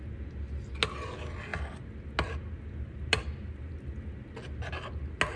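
A spoon stirring a wet oat, almond milk and spice mixture in a mini slow cooker's crock: soft scraping, with four sharp knocks of the spoon against the side of the pot.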